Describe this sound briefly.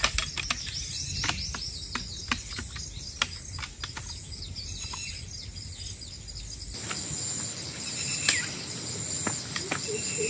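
A tarp being handled and shaken out.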